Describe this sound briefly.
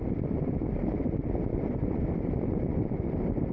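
Steady wind noise on the microphone of a camera flying with a tandem paraglider under tow.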